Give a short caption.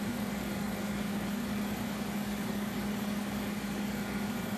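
Belt grinder running as an S30V steel chef's knife blade is ground on the abrasive belt to smooth its bevel: a steady hum under a broad grinding hiss.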